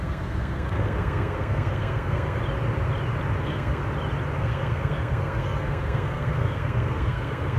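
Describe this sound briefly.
Low steady rumble.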